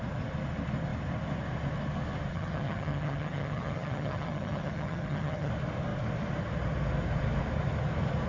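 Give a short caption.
Maxxi Bimo 102L rice combine harvester running as it cuts and threshes standing rice.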